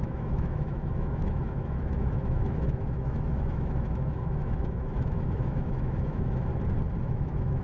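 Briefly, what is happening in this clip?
Heavy truck's diesel engine running steadily with tyre and road noise, heard from inside the cab at highway speed.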